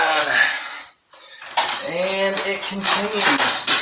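Clinking and rattling of a fluorescent ceiling light fixture's metal housing being handled, over a man's wordless voice. Everything cuts out briefly about a second in.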